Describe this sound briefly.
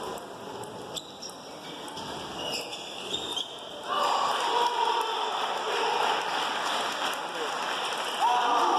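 Table tennis ball clicking off the paddles and the table during a doubles rally, with people talking in the background.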